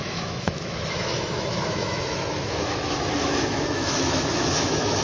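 Boeing 757 airliner on landing approach, landing gear down, passing low overhead: a loud, steady jet rush that grows slightly louder as it nears. A single brief click under a second in.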